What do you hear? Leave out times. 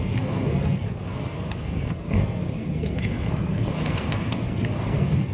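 Honda ADV150 rear brake pads rubbing and squeaking against the disc as the rear wheel turns, a repeating scrape with an occasional sharper click. The noise comes from badly rusted pads, likely from salt water, that are coming away from their backing plates.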